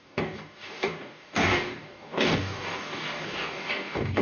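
Knocks and clunks from handling a hatchback's door and its newly fitted door card. The loudest is a sharp clunk about one and a half seconds in, followed by a stretch of scraping and rattling and two more knocks near the end.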